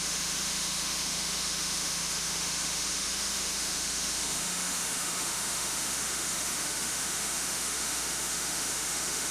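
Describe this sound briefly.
Wood-Mizer LT40 band sawmill running, its engine working under load as the band blade cuts through a cherry log.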